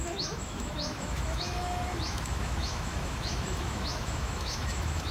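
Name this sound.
bird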